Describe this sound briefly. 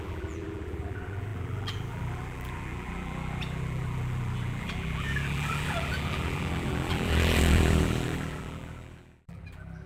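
Domestic turkeys calling.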